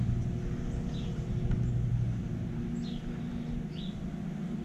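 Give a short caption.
A steady low hum that swells and fades in stretches.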